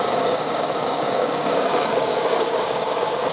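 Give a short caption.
Garden hose spraying water into a pond: a steady hiss with no breaks.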